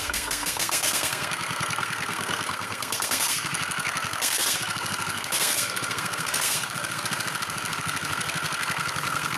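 R180 single-cylinder diesel engine catching on a single hand crank and running on at a steady, rapid firing beat, with four louder bangs about a second apart between about 3 and 7 seconds in. The injector-nozzle compression leak behind its hard starting and rough knocking has been sealed, and it now starts easily and runs without that noise.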